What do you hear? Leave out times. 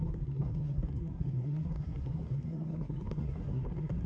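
Mountain bike descending fast on loose gravel and slush: a steady loud rush of wind on the camera microphone and tyre rumble, with frequent rattles and clicks from the bike jolting over stones.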